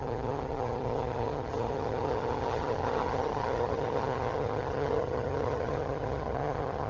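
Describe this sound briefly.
Passenger train running, heard from inside the car: a steady rumble with a humming drone.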